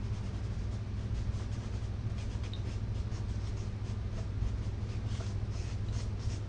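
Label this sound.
chalk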